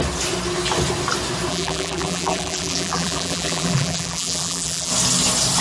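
Water pouring into a stainless steel pot of uncooked rice, with a few light knocks of a wooden spatula stirring it. About two-thirds of the way through, the water noise suddenly gets louder and hissier.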